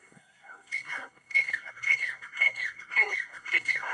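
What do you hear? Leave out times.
Francolin (teetar) calling.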